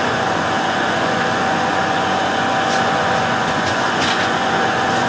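Steady background hum and hiss with a constant faint whine, like a fan or appliance running, and a few faint light clicks.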